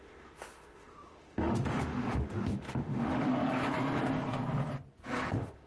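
Glass jars knocked and set down on a cupboard shelf, a few sharp clunks, partly under a loud steady drone that starts abruptly about one and a half seconds in and stops about three seconds later.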